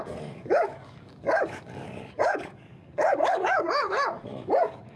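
A large leashed guardian-breed dog barking loudly. Single barks come about a second apart, then a quick run of several barks follows, with one more bark near the end.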